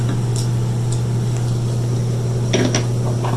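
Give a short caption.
A few scattered light clicks and taps of plastic Lego pieces being handled on a wooden table, over a steady low hum.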